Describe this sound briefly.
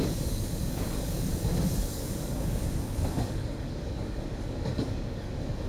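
KiHa 40 diesel railcar running, heard inside the car: the diesel engine drones steadily under power over wheel-on-rail rolling noise and the occasional click of a rail joint.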